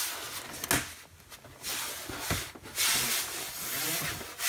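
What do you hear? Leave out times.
Plastic back cover of a Samsung LED TV being handled and fitted onto the set.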